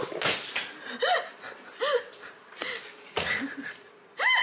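A woman laughing breathlessly: noisy, wheezy breaths with three short high laughs between them.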